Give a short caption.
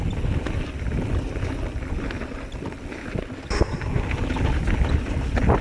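Mountain bike riding over a rough dirt trail: steady wind rush on the microphone and tyre rumble, broken by frequent knocks and rattles as the bike hits bumps and rocks.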